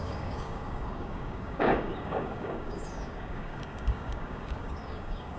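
Outdoor field recording of a burning building: a low rumbling background with one sharp bang about two seconds in, and faint high chirps later on.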